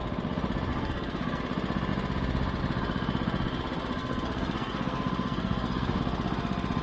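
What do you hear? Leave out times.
A small engine running steadily at an even speed, with an unbroken hum and no change in pitch.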